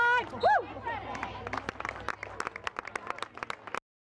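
Spectators on the sideline: a high-pitched yell at the start, then rapid hand clapping, several claps a second, for about three seconds.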